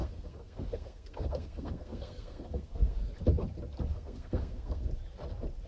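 Knife cutting along a whiting's backbone in a run of short, irregular scrapes, with wind buffeting the microphone.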